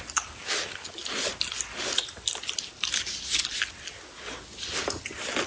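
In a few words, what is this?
dog brush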